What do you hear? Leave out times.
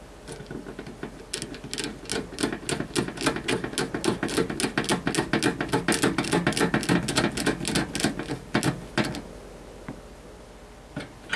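Screwdriver turning a small screw to fasten a push-pin bracket onto a CPU cooler's heat sink.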